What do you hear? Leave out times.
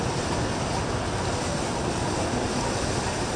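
Steady rumbling rush of wind on the microphone and moving water, with boat-engine noise mixed in; no single event stands out.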